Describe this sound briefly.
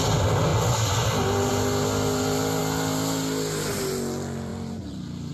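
Two drag-racing vehicles, an older full-size pickup truck and a sedan, launching hard off the line at full throttle.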